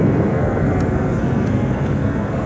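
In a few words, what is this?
jet engine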